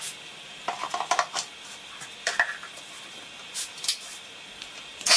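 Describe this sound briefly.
Clicks and knocks of a steel mixer-grinder jar and lid being handled and set on the base.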